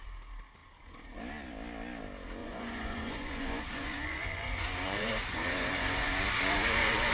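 KTM 300 two-stroke enduro motorcycle engine, heard from the rider's helmet: nearly off the throttle at first, it picks up about a second in and accelerates, its pitch climbing and dipping with several short breaks. Wind noise grows louder as speed builds toward the end.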